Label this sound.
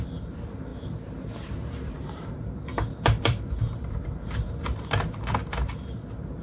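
laptop cover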